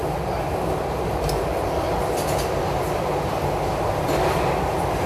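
SEPTA Broad Street Line subway train (Kawasaki B-IV cars) running through the tunnel, heard from inside the lead car: a steady rumble of wheels on rail, with a few faint clicks.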